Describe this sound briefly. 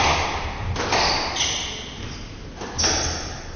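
A squash rally.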